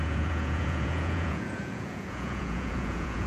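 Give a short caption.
Engine and road noise inside the cab of a moving large vehicle: a steady low drone with a haze of tyre and wind noise.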